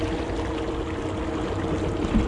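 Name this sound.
river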